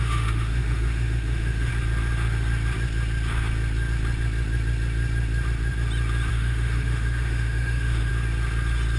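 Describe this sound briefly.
Honda CBR1100XX Blackbird's inline-four engine at low road speed.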